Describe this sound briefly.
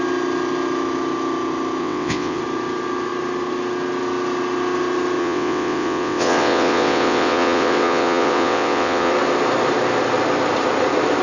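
Bridgeport milling machine spindle running steadily.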